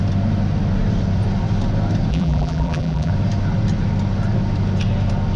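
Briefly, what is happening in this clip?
Tractor engine running steadily under load while a pull-type forage harvester chops corn, a constant low drone.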